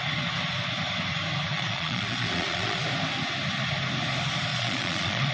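Weichai 215E hydraulic excavator's Weichai diesel engine running steadily at idle, a constant low hum under a broad mechanical hiss.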